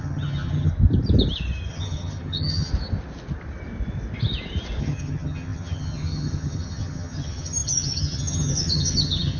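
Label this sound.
birds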